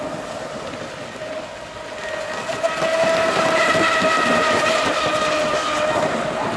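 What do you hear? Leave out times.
Electric RC hydroplane running at full speed: the high, steady whine of its Neu 2215 brushless motor and propeller, with a hiss of spray.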